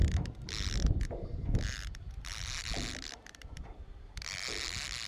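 Fishing reel clicking like a ratchet in about four bursts, each half a second to a second long, over a low wind rumble on the microphone that is strongest in the first second.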